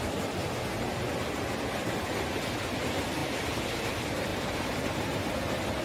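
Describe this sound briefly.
Steady rush of the Chalakudy River in full flow, swollen high with monsoon rain.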